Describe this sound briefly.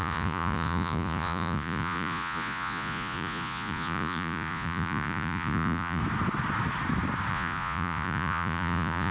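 Gusty wind buffeting the microphone, a low uneven rumble over a steady hiss.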